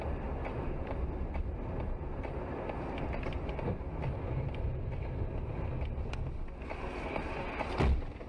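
Steady road rumble of a vehicle driving, as picked up by a dashcam. About seven and a half seconds in there is a single loud bang of a collision, followed by a few short clatters.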